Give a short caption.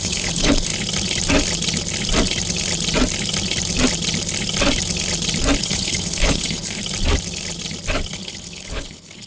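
A steady rush of running water.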